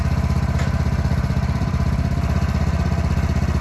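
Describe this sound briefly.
An engine running steadily, with a couple of light clicks.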